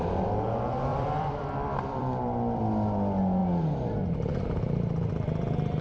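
Yamaha YBR 125 single-cylinder motorcycle engine under way: it revs up for about two seconds, then winds down as the throttle comes off, and settles into a steady hum.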